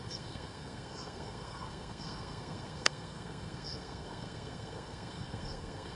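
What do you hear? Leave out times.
Outdoor ambience.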